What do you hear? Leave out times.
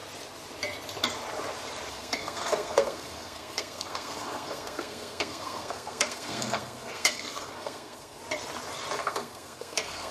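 Spatula stirring and scraping chicken masala in a stainless steel pot over a gas flame, with sizzling and repeated knocks against the pot.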